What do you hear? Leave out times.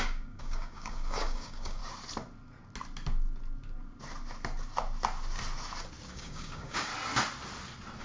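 Leaf Superlative hockey card box being handled and unpacked: packaging crinkling and tearing, with scattered sharp knocks and clicks as the box and cards are set down and shifted on the counter.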